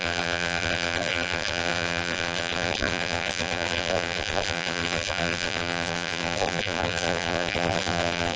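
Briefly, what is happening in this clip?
Underwater ambience.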